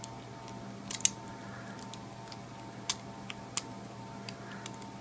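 Lock pick and tension wrench clicking and scraping faintly inside a discus padlock as it is picked: about a dozen small, irregular metal clicks, the loudest a quick cluster about half a second in.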